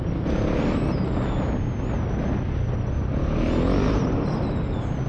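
Husqvarna 701 Enduro's single-cylinder four-stroke engine driving the bike along a dirt trail. Its note rises as the throttle opens about half a second in and again about three and a half seconds in.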